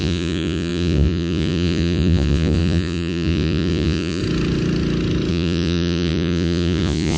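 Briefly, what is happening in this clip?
A motor running steadily with a low, even hum.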